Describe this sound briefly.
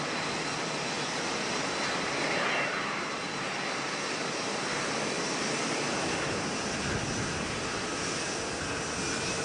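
Jet airliner engines running steadily at a distance, a continuous rushing noise with a faint high whine, as a Boeing 737-800 taxis and lines up for takeoff.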